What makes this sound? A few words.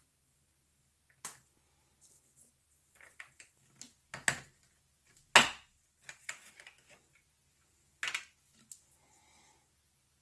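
tapping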